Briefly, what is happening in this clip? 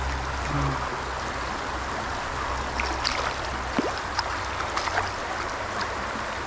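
Shallow river water running steadily.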